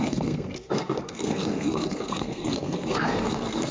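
Ice screw being cranked into hard ice by hand: a dense, fast crunching and rattling as the threads bite and chips break away, with the screw's crank clattering. A short squeak stands out about three seconds in.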